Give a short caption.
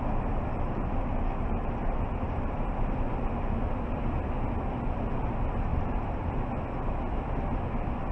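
Mercedes-Benz Citaro G articulated bus cruising at about 45 km/h, its steady engine and tyre noise heard from inside the driver's cab.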